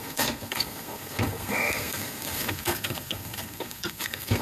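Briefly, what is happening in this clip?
Plastic clicks and knocks as the Commodore Amiga 4000's plastic front faceplate is worked loose by hand, its clips being squeezed and snapping free.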